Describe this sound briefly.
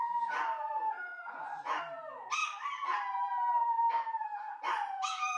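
Several dogs howling together: long, overlapping howls that slide up and down in pitch, one voice taking over as another fades, with no break.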